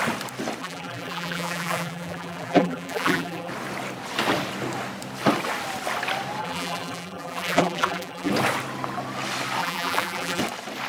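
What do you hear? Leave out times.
Small waves washing and splashing at the shoreline.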